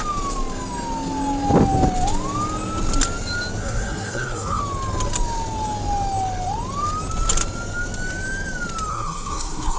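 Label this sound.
siren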